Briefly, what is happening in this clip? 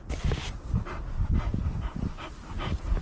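Shar-pei dogs trudging through deep powder snow close by: the snow crunches and crackles in short bursts as they push through.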